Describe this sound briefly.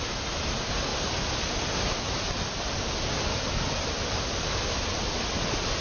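Waterfall and its rocky stream rushing.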